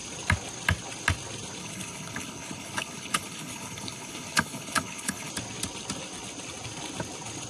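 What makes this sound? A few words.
tool strikes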